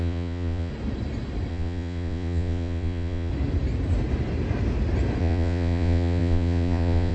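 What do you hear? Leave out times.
A long freight train of covered hoppers, boxcars and tank cars rolling steadily past, its wheels clattering over the rail joints in a continuous rumble.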